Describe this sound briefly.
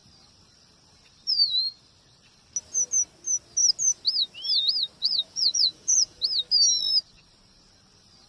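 Red avadavat (strawberry finch) singing.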